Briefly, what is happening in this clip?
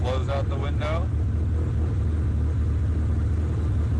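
Tomei 2.2-litre stroker SR20DET turbocharged four-cylinder engine idling with a steady, loud low hum.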